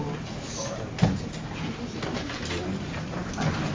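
Room noise from a seated audience in a meeting room: faint, indistinct voices and movement, with one sharp knock about a second in.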